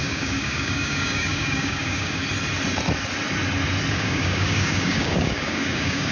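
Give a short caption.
Freight train led by an NR class diesel-electric locomotive.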